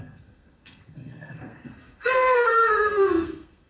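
A young child's whining cry: one long wail, starting about two seconds in and falling in pitch.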